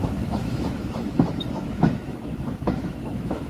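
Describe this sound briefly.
Passenger coach of a steam-hauled train running along jointed track, a steady rumble with the wheels clicking over the rail joints, heard from a carriage window.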